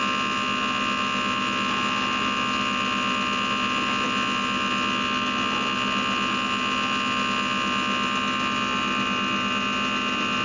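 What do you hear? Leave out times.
CR926 common rail test bench running an injector test.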